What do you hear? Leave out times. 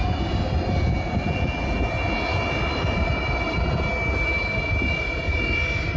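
Antonov An-225's six Progress D-18T turbofan engines running as the aircraft taxis, a steady jet whine with several high tones that drift slowly lower, over a continuous low rumble.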